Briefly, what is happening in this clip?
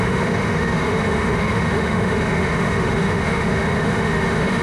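Propane jet burner of a seafood-boil cooker roaring steadily under a large stockpot of water being brought to a boil.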